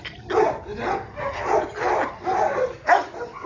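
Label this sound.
dog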